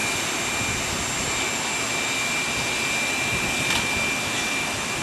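Marine travel lift boat hoist running as it carries a hauled-out catamaran: a steady machine drone and hiss with a thin, steady high whine. It gets louder and brighter near the end.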